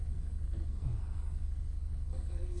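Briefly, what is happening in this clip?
Low, steady rumble of a safari 4x4's running engine heard from inside the cabin, with a few sharp knocks and rattles.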